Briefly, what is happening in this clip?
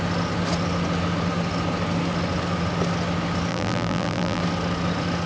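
A steady low mechanical hum, even in level throughout.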